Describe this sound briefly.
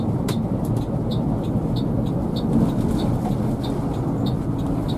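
A three-axle coach's diesel engine running under way, with road noise, heard from inside the cab.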